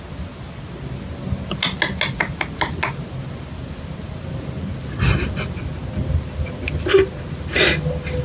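Cotton pad rubbing over a kitten's face and fur in short rustling strokes. About two seconds in there is a quick run of about eight sharp clicks, followed later by a single sharper tap.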